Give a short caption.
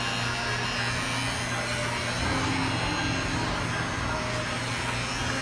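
Pen-style rotary tattoo machine running on skin with a steady electric hum.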